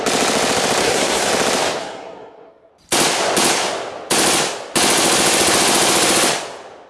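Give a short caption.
Bushmaster AR-15 in 5.56 firing on full auto.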